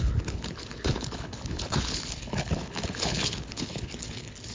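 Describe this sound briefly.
Thin plastic shrink-wrap crinkling and tearing as it is handled on a DVD case.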